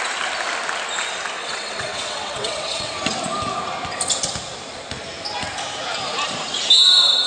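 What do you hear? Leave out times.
A basketball game in a large, echoing gym: the ball bounces and dribbles on the court while players and spectators call out.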